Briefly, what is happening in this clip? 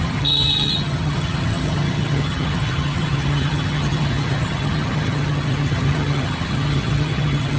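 Steady street traffic rumble.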